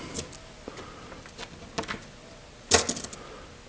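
Small metal fastener hardware (T-nuts and bolts) clicking and clinking as it is handled during assembly. A few scattered light clicks, with a quick run of clinks about three seconds in.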